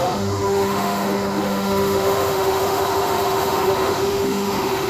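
Desktop CNC mill's 500 W ER11 spindle motor running at a steady speed while the bit cuts into a wooden board, with the machine's axis motors moving the spindle along the cut. A steady, loud hum with several fixed tones.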